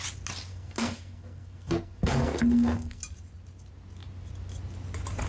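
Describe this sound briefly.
Close-miked unboxing handling sounds: packaging crinkling and rustling, with sharp clicks and taps.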